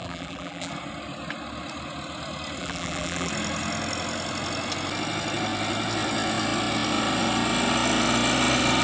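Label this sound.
tractor engine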